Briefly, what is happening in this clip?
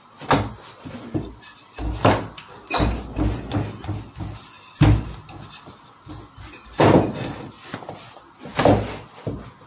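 Wooden rolling pin working dough on a floured metal worktop.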